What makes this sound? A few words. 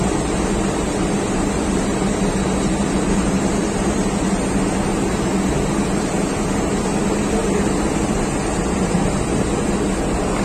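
machinery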